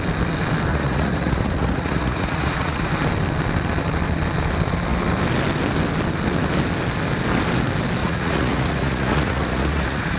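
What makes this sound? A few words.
multicopter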